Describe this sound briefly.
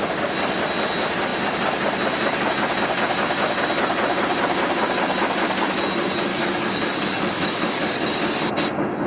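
Heidelberg Speedmaster XL 106 sheetfed offset press, six printing units plus a coating unit, running at full production speed of 18,000 sheets an hour: a loud, dense, steady mechanical running sound.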